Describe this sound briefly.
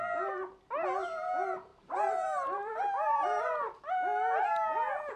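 Newborn Doberman puppies crying: a rapid run of high-pitched squealing cries, each rising and falling in pitch, one after another almost without pause.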